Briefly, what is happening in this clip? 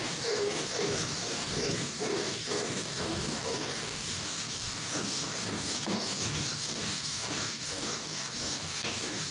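A chalkboard being erased, rubbed in quick repeated back-and-forth strokes.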